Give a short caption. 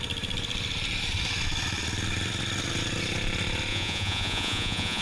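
Yamaha Raptor 350 ATV's single-cylinder engine running under way on a trail ride, its note rising and falling with the throttle.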